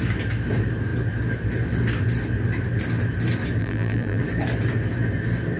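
Curved grooming shears snipping through a standard poodle's thick coat: faint, quick snips, several half a second in irregular runs, with a short pause near the end.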